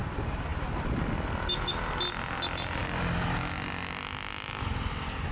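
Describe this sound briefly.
Motorcycle engine running steadily while riding along a road, with road noise, heard from on the bike.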